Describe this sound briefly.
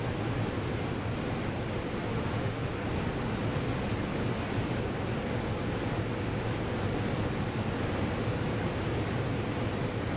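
SEPTA Regional Rail electric multiple-unit train standing at an underground platform, its equipment giving a steady hum and drone, with several short bursts of air hiss and a single sharp click.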